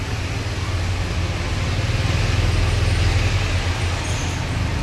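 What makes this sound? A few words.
traffic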